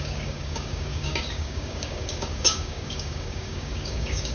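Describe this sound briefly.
Water dripping and splashing lightly in a bowl as wet, soapy hands are dipped and rubbed together, in scattered small drips and splashes.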